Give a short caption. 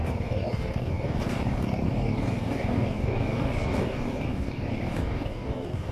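TVS Apache RTR 200 4V single-cylinder motorcycle engine running steadily while riding along at cruising speed, with wind noise rushing over the microphone.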